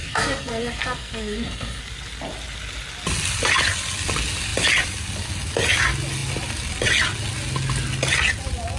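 Metal ladle stirring and scraping catfish pieces in spice paste around a metal wok, over a light sizzle of frying. In the second half the scrapes come about once a second.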